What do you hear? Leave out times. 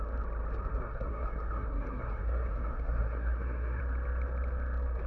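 Kawasaki Ninja 250FI's parallel-twin engine running steadily while riding at walking-to-low speed, its pitch rising and falling gently as the throttle is opened and closed.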